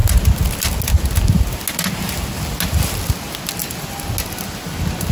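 Wood fire crackling in the open firebox of an England's Black Bear Survivor steel camp stove: a scattering of sharp pops, the loudest about half a second in.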